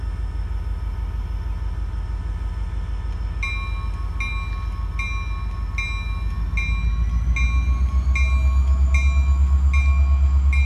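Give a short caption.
CSX diesel freight locomotive approaching long hood forward.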